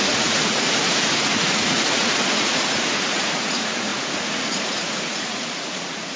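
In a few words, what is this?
wind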